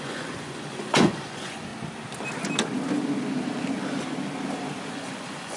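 A sharp click about a second in, then a steady electric motor hum for about three seconds from the Nissan Elgrand E51's power sliding side door as it runs.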